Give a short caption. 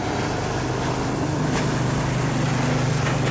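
Inboard motorboat engine running hard at speed, heard from aboard with wind and water rushing.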